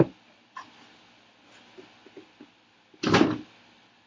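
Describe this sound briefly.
Sealed cardboard trading-card hobby boxes being pulled out of a cardboard shipping case and set down on a table: a string of irregular knocks, taps and rustles.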